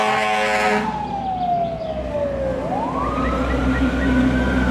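Fire truck on emergency response: a horn blast for about the first second, then the siren wails, falling in pitch, climbing back up about three seconds in, and slowly falling again, over a low rumble of engine and road noise.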